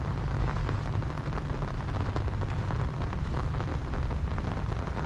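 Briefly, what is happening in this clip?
Steady rain falling on an umbrella held overhead.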